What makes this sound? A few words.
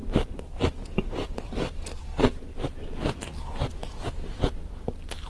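ice chewing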